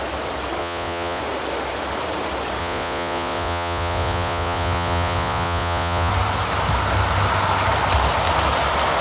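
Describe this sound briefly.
Model train running on the layout's track, here a model Class 52 Western diesel hauling maroon coaches: a steady rumble of wheels on rail.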